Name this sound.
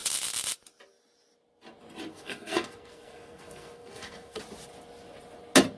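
welding arc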